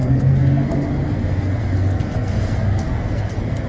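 Light metallic jingling in scattered small clicks, over a steady low hum.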